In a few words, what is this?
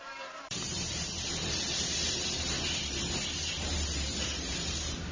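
shielding gas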